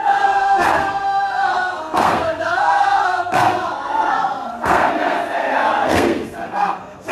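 A crowd of male mourners performing matam: chest-striking in unison on a steady beat a little slower than once a second, over a chanted nauha (Muharram lament) sung by male voices.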